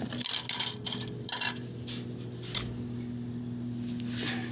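Black plastic speaker back plates clacking as they are handled and set down on a concrete floor: a handful of sharp knocks spread over the few seconds, over a steady low hum.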